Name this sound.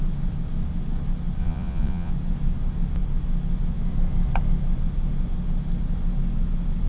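mouse click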